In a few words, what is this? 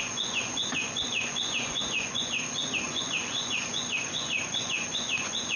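insect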